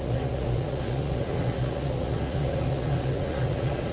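Steady low hum with a faint rumble underneath, the room's constant background noise, with no clear change.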